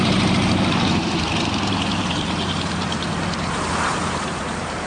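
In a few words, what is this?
airplane engine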